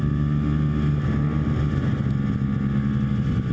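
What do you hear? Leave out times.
Antique snowmobile's two-stroke engine running under way.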